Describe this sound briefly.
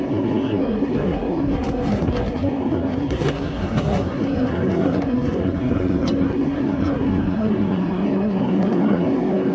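Steady engine and tyre noise heard from inside a moving vehicle cruising on a highway: a continuous rumble with a hum whose pitch drifts slightly.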